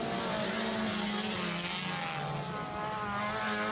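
Autocross race cars' engines running as they drive past on the dirt track, several engines droning together with their pitch wavering slightly.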